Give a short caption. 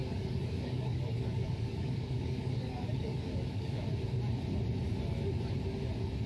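Paris Metro Line 1 rubber-tyred train running at speed through a tunnel, heard from inside the car: a loud, steady rumble of tyres and running gear.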